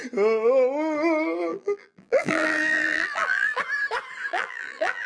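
A man laughing loudly: first a long laugh with a wavering pitch, then, after a brief pause, a run of quick ha-ha bursts.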